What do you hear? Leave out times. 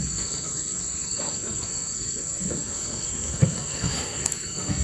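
Steady, high-pitched chorus of forest insects, a continuous shrill trill, with a few soft knocks of movement.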